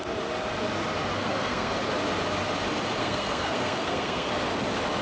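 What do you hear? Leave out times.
Electric locomotive horn of the Deccan Queen express sounding as the train speeds through the station.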